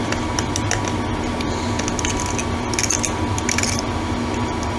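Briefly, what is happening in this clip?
Small clicks and light scraping as a hobby knife trims small 3D-printed plastic model beams.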